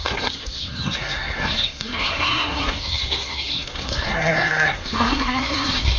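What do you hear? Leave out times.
Goats bleating.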